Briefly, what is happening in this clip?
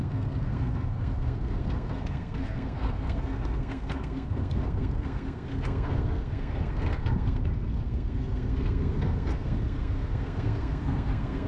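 Riding noise from an old, rusty bicycle on a city bike path.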